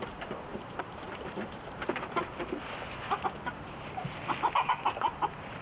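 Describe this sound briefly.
Backyard chickens clucking: short, separate calls throughout.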